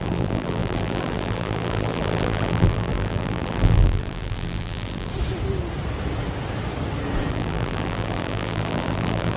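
Sea waves crashing and washing over rocks below, a steady rush of surf with wind on the microphone. Two heavier low thumps stand out about two and a half and four seconds in.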